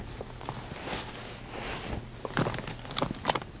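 Bed sheets and a hospital gown rustling as a patient mannequin is rolled onto its side in a hospital bed, in a few short bursts of cloth noise and handling.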